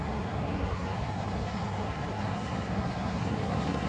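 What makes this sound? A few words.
freight train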